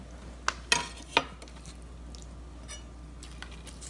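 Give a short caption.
Chef's knife cutting raw chicken on a cutting board.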